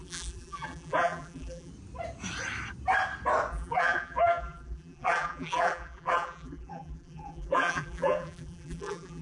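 A dog barking: a string of about a dozen short, sharp barks, irregularly spaced, some coming in quick pairs.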